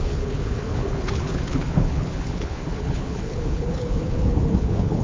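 Film-soundtrack rain ambience: steady rain with a low rumble of thunder and scattered faint drips, under a faint held tone.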